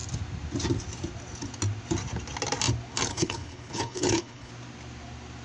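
Irregular clicks, taps and clatters of hands handling the glass terrarium and its fittings, coming in a quick run that is loudest two to four seconds in, then stopping.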